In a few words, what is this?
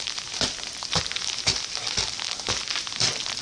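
footsteps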